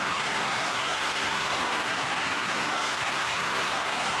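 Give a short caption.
BLK3 rocket engine firing continuously during a tethered hover test: a loud, steady rushing noise with no pitch that holds level throughout.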